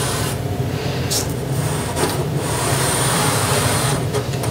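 Charcoal rubbing across paper in a few long strokes, laying down heavy horizontal guide lines.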